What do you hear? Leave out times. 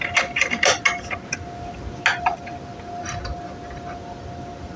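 Small plastic parts of a model railway brake van clicking and tapping as they are handled and fitted together.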